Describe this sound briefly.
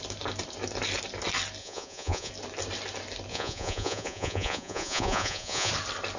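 A plastic spoon stirring gnocchi through a thick cream sauce in a non-stick frying pan: irregular scrapes and knocks of the spoon against the pan, over a low steady hum.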